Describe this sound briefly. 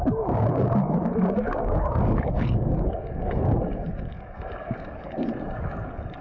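Muffled underwater noise picked up by a submerged camera: water gurgling and rushing over the microphone with a low rumble.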